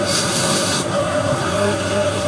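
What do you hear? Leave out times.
Motor-driven lapidary grinding disc running with a steady hum and tone, while a quartz stone on a dop stick is pressed to the spinning disc in several short spells that add a high grinding hiss.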